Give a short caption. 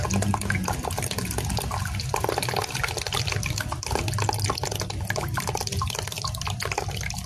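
Water trickling and splashing steadily as it falls from a small tabletop cliff-waterfall fountain into its basin.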